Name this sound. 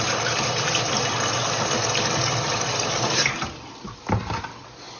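knife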